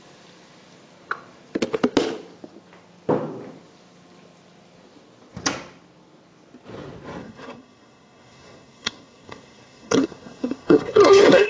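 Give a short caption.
Cooking pots, lids and utensils clinking and knocking on a gas stove.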